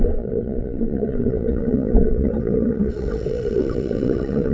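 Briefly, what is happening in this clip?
Muffled underwater sound from a diving camera: a steady low rumble and hum, with short bursts of bubbling from scuba regulator exhalations.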